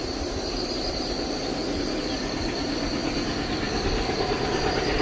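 A steady high-pitched insect buzz like crickets, over the faint rumble of an approaching train that grows slowly louder through the second half.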